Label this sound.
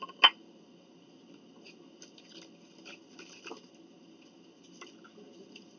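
chewing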